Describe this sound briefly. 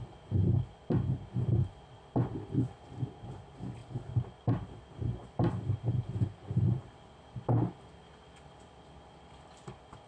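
Wooden rolling pin rolling out dough on a counter.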